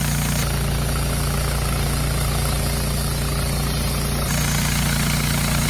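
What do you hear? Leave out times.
An engine running steadily.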